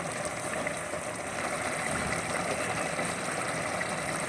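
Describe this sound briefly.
Thick tomato bolognese sauce simmering and sizzling in a pot, a steady bubbling hiss.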